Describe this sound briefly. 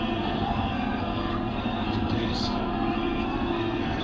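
Steady road and engine noise heard from inside a car cruising on a freeway at about 70–75 mph, a constant drone with no sharp changes.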